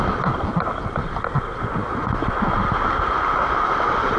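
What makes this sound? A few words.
surf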